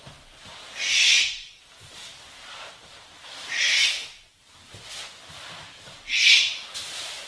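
A man breathing out hard, three times about two and a half seconds apart, in time with a floor exercise, with faint scuffs of movement between the breaths.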